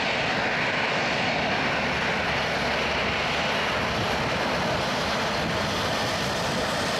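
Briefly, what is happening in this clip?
Airbus A318's twin CFM56 turbofan engines running at taxi power as the jet taxis past.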